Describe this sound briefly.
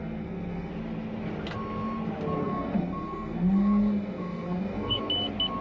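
Manitou telehandler's diesel engine running, heard from inside the cab as the machine moves off.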